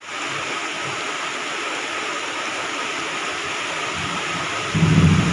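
Heavy rain pouring steadily onto wet ground and puddles. About four and a half seconds in, a low rumble of thunder rises beneath it.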